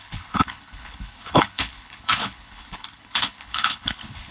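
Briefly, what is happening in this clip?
A German Shepherd mouthing and pawing at an inflated rubber balloon.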